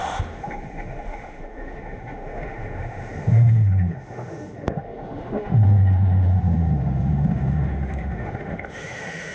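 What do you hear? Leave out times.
Scuba diver breathing through a regulator underwater.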